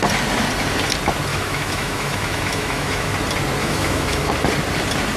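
Vintage 1960s Mauthe ceramic 8-day kitchen wall clock ticking, its mechanical movement running. A few sharper clicks stand out, about half a second in and again near the end.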